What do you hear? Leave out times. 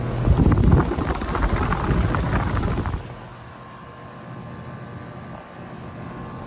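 Outdoor heat pump condensing units running.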